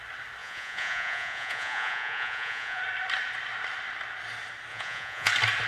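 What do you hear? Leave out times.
Ice hockey play: skate blades scraping the ice.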